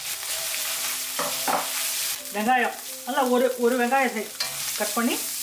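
Ginger-garlic paste, green chillies and curry leaves sizzling in hot oil in a wok while a bamboo spatula stirs them, with chopped onion tipped into the pan late on. A person's voice sounds in a few short stretches in the middle.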